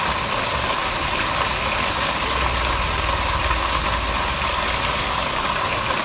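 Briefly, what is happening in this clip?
Water pouring steadily out of an opened PVC pipe onto a concrete floor as a rooftop water tank is drained down.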